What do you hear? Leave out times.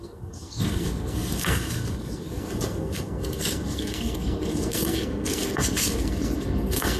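Kitchen knife chopping leafy green vegetable stalks on a wooden cutting board: a few sharp knocks of the blade striking the board.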